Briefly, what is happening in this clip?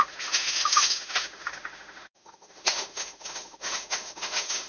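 Mylar foil balloon crinkling and rustling in irregular bursts as it is unfolded, shaken out and fitted by hand, played back at double speed.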